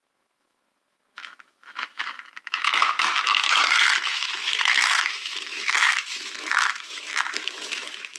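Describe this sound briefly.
Dry soap chips and shards crunching and crackling as hands scoop and squeeze them. It comes in three long spells with silent gaps between.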